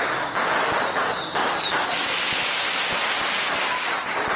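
Strings of firecrackers going off in a rapid, dense crackle that thickens about two seconds in.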